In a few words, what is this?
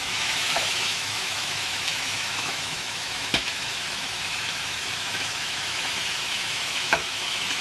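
frying steak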